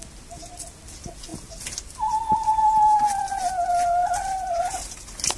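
A domestic hen gives one long, drawn-out call of about three seconds that sags slowly in pitch. Under it are faint pecking and scratching clicks from hens feeding in wood shavings, with one sharper tap near the end.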